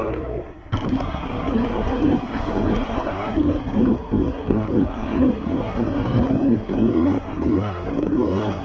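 Enduro dirt bike engine revving up and down over and over as the throttle is worked on rough trail, with clattering from the bike from about half a second in.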